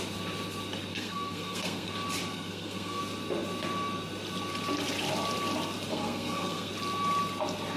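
Water bubbling and churning in a large aluminium pot of rice as a long metal ladle stirs it, with a few sharp clicks of the ladle against the pot.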